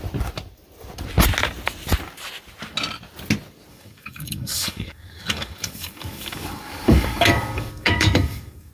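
Scattered clinks and knocks of metal hand tools and sockets being handled and set down, with a few sharper knocks and brief metallic ringing near the end.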